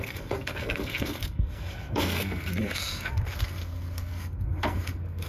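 Clicks, small knocks and scraping from hand work on a lawn tractor's metal parts as a bar linkage is moved out of the way, with a rustling, scraping stretch about one and a half seconds in and sharper clicks near the end.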